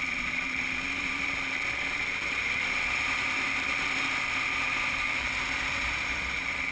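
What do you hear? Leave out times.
Engine of a Cosmos weight-shift microlight trike running at low power as it taxis on the ground.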